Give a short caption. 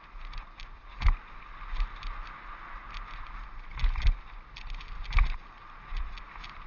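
Mountain bike ridden fast over dirt singletrack: a steady rolling rush from tyres and drivetrain.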